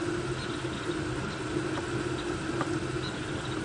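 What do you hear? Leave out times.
Voron V2.4 3D printer running a fast print: a steady whir of its cooling fans mixed with the hum of stepper motors as the toolhead moves, with faint light ticks.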